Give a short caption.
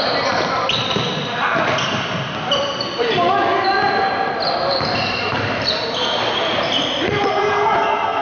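Basketball bouncing on a hardwood gym court during play, with players' voices calling out and echoing in the large hall.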